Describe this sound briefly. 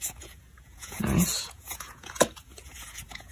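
Yu-Gi-Oh trading cards being handled: cards slid and fanned in the hands and one laid down on a playmat, giving a few soft taps and clicks.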